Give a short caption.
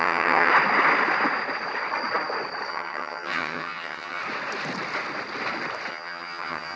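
River water churning and splashing as an estuarine crocodile lunges through the shallows.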